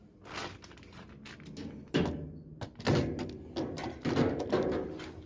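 Irregular knocks, clicks and clatter as a metal spring suspension rod is handled and fitted into the tub and cabinet of a top-load washing machine.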